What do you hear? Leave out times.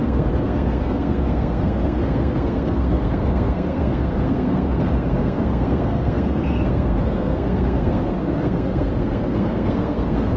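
Dense, steady hubbub of a large crowd packed into a street, many voices blending into one continuous noise.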